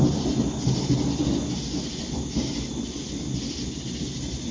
Soundscapes > Nature
STORM-Samsung Galaxy Smartphone, CU Thunderstorm, Crackle, Boom, Rumble, Distant Bugs Nicholas Judy TDC
Thunderstorm crackling, booming and rumbling with night insect noises.
crackle, bugs, night, noise, Phone-recording, insect, thunderstorm, rumble, thunder, boom